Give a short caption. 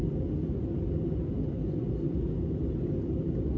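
Jet airliner cabin noise heard from a window seat: a steady low roar of engines and rushing air, with the aircraft on descent. A few faint ticks sound now and then.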